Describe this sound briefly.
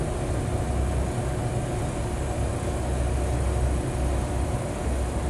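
Steady hum of running building machinery with an uneven low rumble underneath and a few faint steady tones in it.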